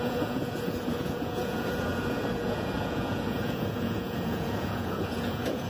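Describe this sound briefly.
Norfolk Southern freight train's cars rolling past: a steady, unbroken rumble of steel wheels on the rails, with a faint steady hum underneath.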